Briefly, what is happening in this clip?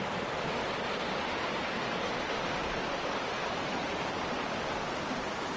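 Waterfall pouring into a shallow rock pool, a steady rush of water.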